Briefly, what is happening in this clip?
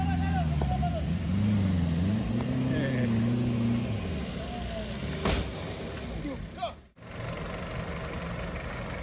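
Off-road 4x4's engine working on the trail.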